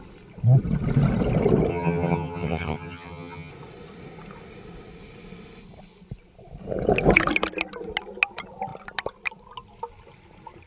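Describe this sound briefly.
A scuba diver's exhaled air bubbling out of the regulator, heard underwater.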